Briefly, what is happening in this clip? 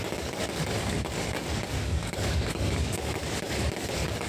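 Aerial fireworks bursting and crackling overhead: a dense, continuous run of sharp pops.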